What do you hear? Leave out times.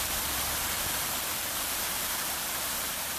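Steady rush of flowing creek water.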